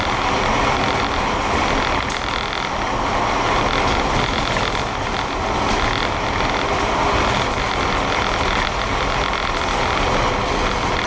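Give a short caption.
Engine of a stripped-out, roll-caged drag car running steadily, heard from inside the cabin along with road and wind noise.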